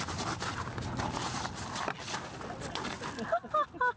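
Rough outdoor noise with knocks and scuffing as a man is thrown off a seesaw onto gravel, with a sharper knock about halfway through. Short, high-pitched vocal cries follow near the end.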